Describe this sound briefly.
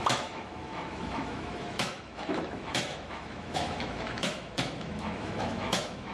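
Wooden chess pieces set down hard on the board and the chess clock being pressed during a fast blitz game: about six sharp knocks, irregularly spaced, over a steady background hum.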